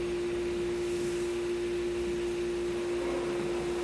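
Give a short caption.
A steady humming drone held on one tone.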